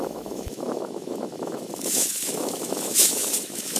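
Footsteps crunching and rustling through dry fallen leaves as a person walks away, in uneven patches.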